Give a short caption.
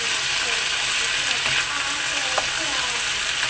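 Chopped vegetables sizzling in a hot wok as they are stir-fried, turned with a wooden spatula that knocks against the pan a couple of times.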